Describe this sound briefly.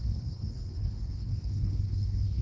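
Insects chirring in a steady, unbroken high drone, with a low steady hum underneath.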